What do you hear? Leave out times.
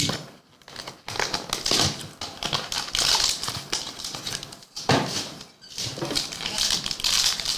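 Plastic shrink-wrap on a sealed trading-card box crinkling and tearing as it is cut open and stripped off by hand. The sound comes in uneven bursts.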